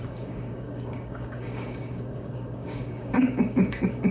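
Toddler making a quick run of short, silly vocal noises, starting about three seconds in, over a faint steady low hum.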